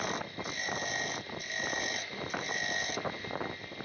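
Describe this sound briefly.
Block of rock salt pressed again and again against a circular blade spinning on an electric motor's shaft.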